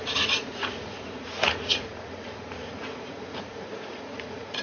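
Kitchen handling noises as pizza dough on a silicone mat is laid onto a metal pizza pan and pressed down by hand: a sharp knock at the start, brief rustles and a couple of light taps about two seconds in, then a few faint ticks over a steady low hum.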